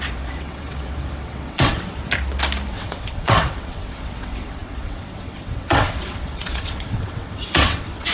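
Axe blows chopping into a coconut palm trunk: four heavy, sharp strikes spaced about two seconds apart, with a few lighter knocks between them.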